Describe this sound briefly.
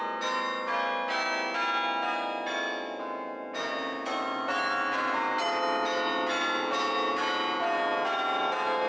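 Carillon bells played from the baton keyboard.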